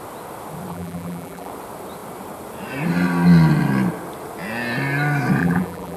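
Red deer stag roaring in the rut: a short, fainter call about half a second in, then two long, louder roars, each rising and falling in pitch, the first of the two the loudest.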